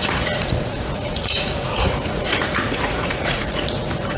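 Metal fork clinking and scraping on a ceramic plate while picking up sauced rigatoni, with chewing. One sharp clink about one and a half seconds in is the loudest sound.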